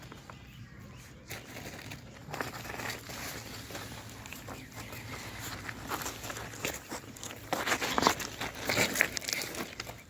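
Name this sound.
pebbles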